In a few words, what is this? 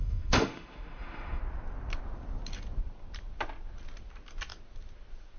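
rifle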